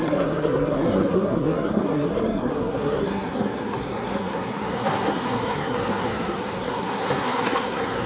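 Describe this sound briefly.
Surf breaking and washing around in shallow water, with some wind on the microphone.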